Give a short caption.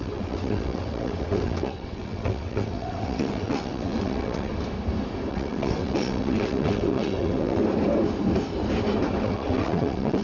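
Passenger train coach wheels running over the track: a steady rumble with an irregular clatter of sharp knocks as the wheels cross rail joints and switches.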